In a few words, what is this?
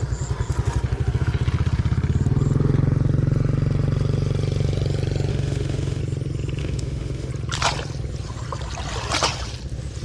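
motorcycle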